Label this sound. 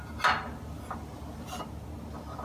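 ratchet wrench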